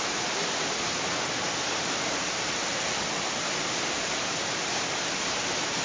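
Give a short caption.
Steady, even hiss of falling water, unbroken, with no animal calls or other events.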